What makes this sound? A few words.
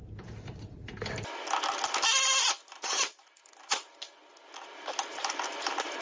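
ratchet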